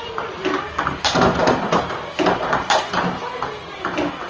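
Table tennis ball knocking off paddles and the table in a few sharp, irregularly spaced clicks.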